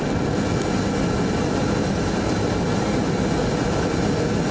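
Jetliner engines and rushing air heard inside the passenger cabin in flight: a steady, even noise, deepest in the low range, with faint thin whining tones held above it.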